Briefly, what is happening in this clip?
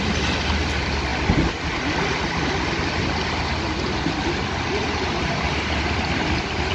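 A shallow river rushing steadily over gravel riffles, with a low rumble underneath.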